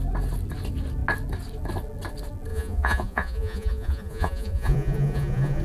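Stone pestle (ulekan) grinding wet chilli sambal in a stone mortar (cobek): irregular scraping with sharp knocks and clicks of stone on stone, the sharpest about half a second in and around two and a half seconds in.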